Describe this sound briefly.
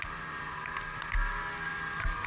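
Snowmobile engine running while riding over a bumpy snow trail, its pitch wavering up and down with the throttle. Frequent sharp clicks and knocks come from the machine jolting over bumps.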